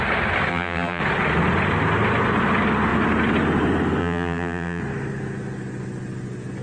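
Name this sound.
aircraft engine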